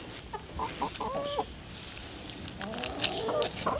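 Chickens clucking in short calls, a few about half a second in and more about three seconds in, over light sloshing of hands washing dried pickled greens in a pot of water.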